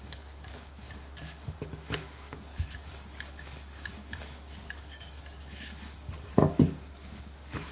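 Wooden rolling pin rolling pastry dough on a floured wooden worktop: soft rubbing and light clicks, with two louder knocks about six and a half seconds in.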